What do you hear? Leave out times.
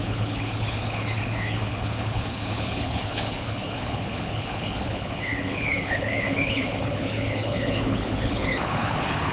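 Outdoor ambience: birds chirping and insects trilling, over a low steady hum.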